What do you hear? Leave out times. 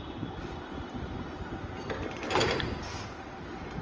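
A ring spanner tightening the magneto (flywheel rotor) nut on a Honda Dream Yuga engine while the rotor is held with a strap holder.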